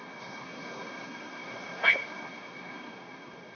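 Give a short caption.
A dog barking in short, sharp yips: one early on.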